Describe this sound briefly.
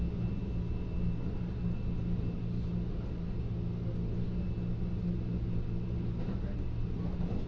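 Interior running sound of a Kintetsu 3200 series chopper-controlled electric train: a steady rumble under constant hum tones.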